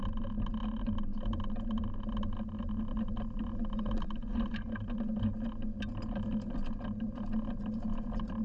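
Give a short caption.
A 7¼ inch gauge miniature railway locomotive getting under way and running along the track, a steady drone with irregular clicks throughout.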